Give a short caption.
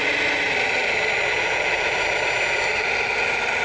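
Radio-controlled model wheel loader running: a steady electric whir from its motors.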